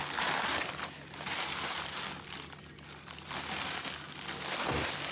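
Plastic bags rustling and crinkling as clothing is handled and pulled out of them, in irregular bursts with a quieter stretch midway. A single sharp snap about four and a half seconds in is the loudest sound.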